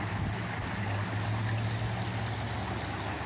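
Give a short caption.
Floodwater rushing steadily across a flooded river access, with a low steady hum underneath.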